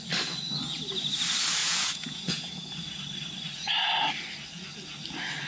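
Insects trilling steadily in the background at dusk, with a short hiss about one and a half seconds in and a brief pitched call at around four seconds.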